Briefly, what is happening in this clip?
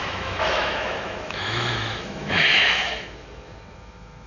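A man breathing out heavily in three sighs or snorts.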